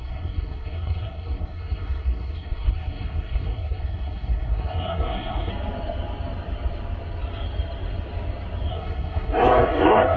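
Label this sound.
train horn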